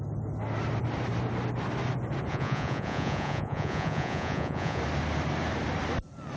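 Wind blowing on the camcorder microphone over the rush of breaking surf, with a steady low hum underneath. The sound drops out briefly near the end and comes back without the hum.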